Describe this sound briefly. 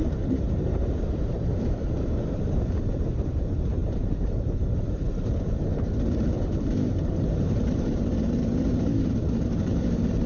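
Off-road vehicle engine under load on a trail, revving up and easing off again and again.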